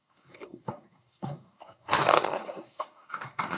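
A hardcover picture book being handled and lowered: a few knocks and rustling, with a louder rush of noise in the middle.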